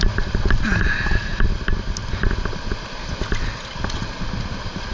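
Irregular sharp knocks and clicks of a landing net and footsteps on riprap rocks as a big flathead catfish is carried up the bank in the net, over a low steady rumble of wind and water.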